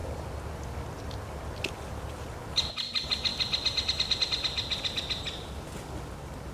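Eurasian nuthatch giving a rapid trill of evenly repeated high notes, about eight a second, lasting nearly three seconds and starting about halfway through, with a few faint bird calls before it.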